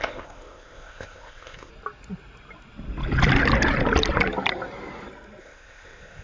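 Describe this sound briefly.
Scuba diver breathing through a regulator underwater.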